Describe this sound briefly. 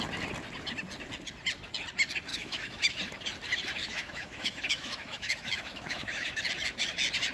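A flock of feral pigeons and gulls mobbing for food, the gulls squawking without a break over the flutter and clatter of many wingbeats.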